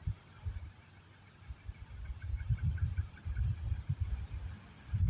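Insects droning steadily at a high pitch, with a low, irregular rumble underneath that grows louder near the end.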